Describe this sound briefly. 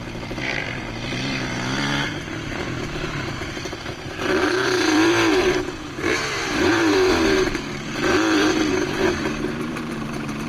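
Dirt bike engines idling.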